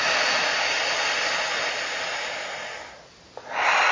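Slow, soft breathing close to the microphone: one long breath that fades out over about three seconds, a short pause, then the next breath starting near the end.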